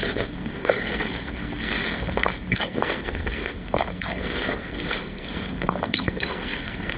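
A person chewing a mouthful of juicy watermelon close to the microphone: a run of small wet crunches and mouth clicks.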